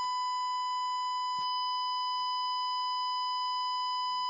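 Colour-bars test tone: a steady 1 kHz beep held without a break, the standard signal for a paused or interrupted programme.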